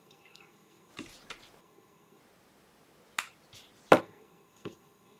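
A handful of sharp clicks and taps from fly-tying tools and materials being handled at the vise, the loudest about three and a half seconds in.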